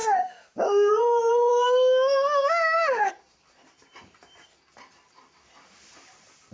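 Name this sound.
dog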